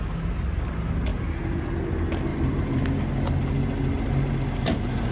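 Steady low rumble of an idling car engine. About four and a half seconds in there is one sharp click, the hood's safety latch being released. Faint footsteps ring out earlier.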